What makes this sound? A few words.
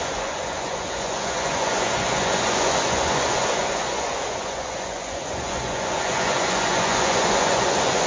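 ocean waves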